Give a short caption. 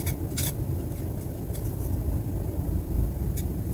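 A small hand tool scraping and rubbing along a cracked plaster wall, in scattered scratchy strokes and clicks.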